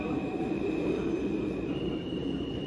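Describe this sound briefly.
New York City subway train running through the station.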